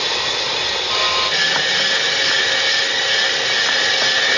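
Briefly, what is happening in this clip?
Steady mechanical hiss and hum from radio-controlled model construction machines.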